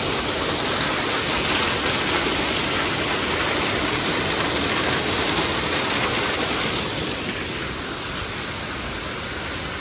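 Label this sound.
waterfall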